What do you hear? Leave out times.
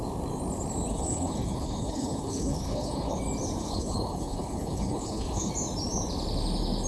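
Outdoor ambience.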